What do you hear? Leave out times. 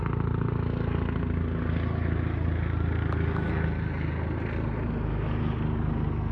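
Helicopter circling low overhead.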